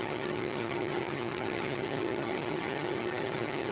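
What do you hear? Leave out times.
Zoomlion tracked combine harvester running at work while cutting paddy, heard close up from the operator's seat: a loud, even mechanical drone of engine and machinery that holds steady throughout.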